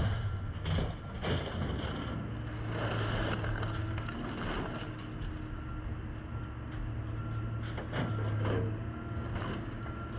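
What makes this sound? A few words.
reversing alarm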